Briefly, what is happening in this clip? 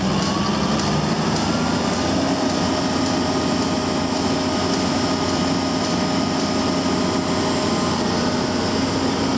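Caterpillar 3126 inline-six diesel engine of a government-surplus generator set running.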